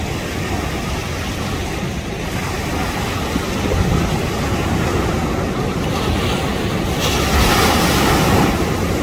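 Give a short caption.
Surf breaking and washing on a beach with wind buffeting the microphone.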